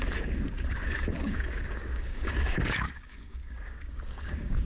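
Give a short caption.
Surf water churning and splashing right against a camera microphone held at water level as a surfer paddles into and rides a breaking wave.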